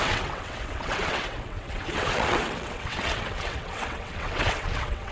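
Bow wave of a Comfortina 32 sailboat rushing and splashing along the hull under sail, surging about once a second, over a low rumble of wind on the microphone.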